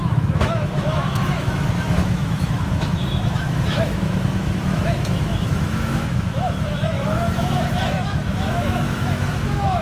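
Motorcycle engine idling close by in stopped traffic, a steady low rumble, with several people's voices calling out over it, more of them near the end.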